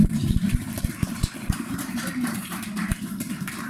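A small group applauding: many scattered, irregular hand claps.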